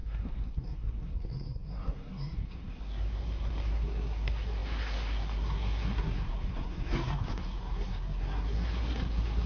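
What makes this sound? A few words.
SUV engine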